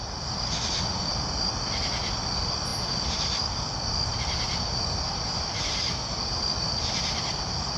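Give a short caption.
A steady chorus of night insects: a continuous high-pitched trill, with softer chirps coming and going over it.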